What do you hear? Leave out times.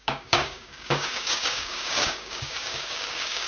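Bubble wrap rustling and crinkling as it is handled and pulled off a wooden panel.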